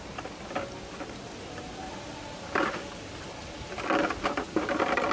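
Thin plastic water bottle crinkling and crackling as a baby monkey grabs and pushes it on the ground: a short loud crackle about halfway through, then a longer run of crackles near the end.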